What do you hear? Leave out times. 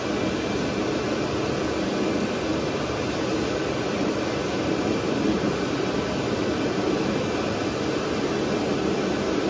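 FastDry automatic hand dryer running without a break, its fan blowing a steady rush of air while a hand is held under the sensor.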